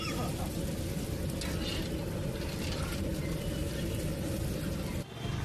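Burger buns deep-frying in hot oil in a kadhai, a steady sizzle over a low rumble, with a few sharp clinks of the metal skimmer at the start. About five seconds in, the sound cuts abruptly to street noise.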